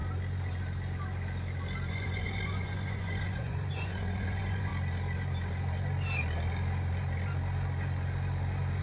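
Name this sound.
bulldozer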